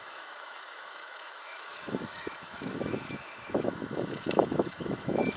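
Insects chirping steadily, a high pulsing trill about twice a second over a fainter continuous buzz. From about two seconds in, irregular low rustling noise rises over it for several seconds and is the loudest sound.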